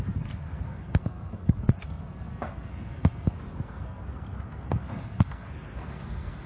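A scattering of sharp clicks and knocks, about seven of them at uneven gaps, over a steady low rumble.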